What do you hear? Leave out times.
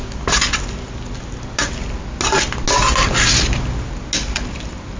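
Metal spatula tossing a wet noodle-and-seafood salad in a stainless steel mixing bowl: irregular clinks of metal on metal, with a few longer scrapes along the bowl.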